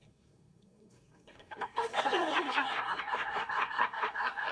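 A person breaking into laughter about a second in: a fast, steady run of short laugh pulses, loud and close.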